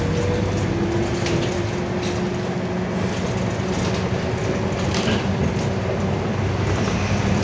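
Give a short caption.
Solaris Urbino 12 city bus driving, heard from inside at the front: the drivetrain hums and whines, its pitch shifting as the bus changes speed.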